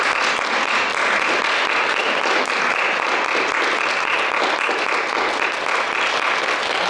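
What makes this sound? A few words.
applause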